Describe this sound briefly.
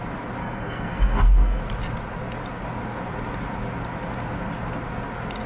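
Small handling noises at a model engine's brass fuel tank.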